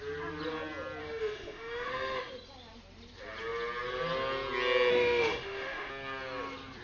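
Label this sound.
cow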